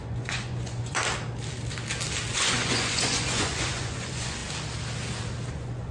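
Bubble wrap rustling and crinkling as it is pulled off a roll, with sharper crinkles about a second in and again about two and a half seconds in.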